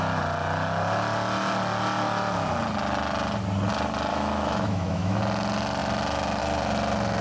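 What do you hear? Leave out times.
A gasoline pickup truck's engine runs at high revs, pulling a weight-transfer sled. Its pitch climbs and sags over and over, dipping several times as the load comes on, and stays loud throughout.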